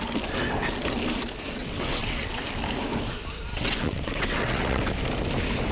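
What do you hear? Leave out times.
Wind buffeting the microphone of a mountain bike's point-of-view camera as the bike rolls fast down a gravel and dirt trail, with the rumble of knobbly tyres on the loose surface and scattered knocks and rattles from the bike over bumps.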